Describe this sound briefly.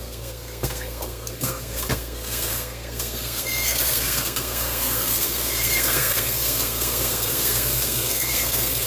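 Tyco 440 X2 HO-scale slot cars running laps around a plastic track, their small electric motors whirring steadily over a low hum.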